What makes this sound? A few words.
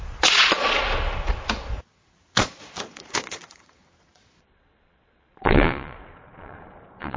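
rifle shot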